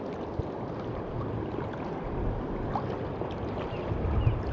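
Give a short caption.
River water flowing and gurgling steadily.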